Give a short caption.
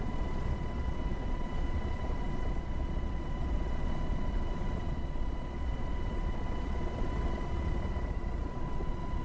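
Black Hawk helicopter heard from inside the cabin with the door open: a loud, steady drone of rotors and engines with rushing wind.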